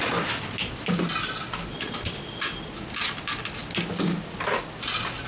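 Irregular plastic clicks and knocks as a small toy RC monster truck is handled and set down on a desk, with the loudest knock a little past halfway.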